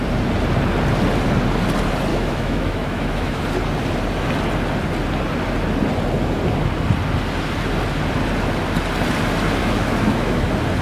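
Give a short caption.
Steady rush of wind and sea, with wind buffeting the microphone.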